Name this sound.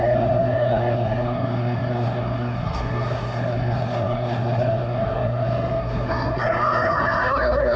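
rooster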